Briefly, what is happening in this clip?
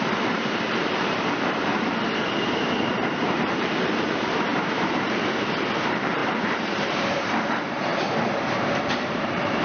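New York City subway train running in the underground station: a loud, steady rumble of steel wheels on rail with clickety-clack, and a few brief high squeals or whines.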